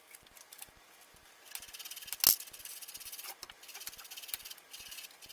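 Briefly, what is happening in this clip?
Metal and plastic CPU-cooler parts handled on a desk, namely the heatsink, mounting brackets and fan: irregular clicks, taps and rattles.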